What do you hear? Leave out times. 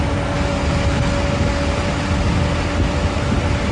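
A Hyundai 220LC-9S excavator's diesel engine and hydraulics running under load while it digs and loads sand.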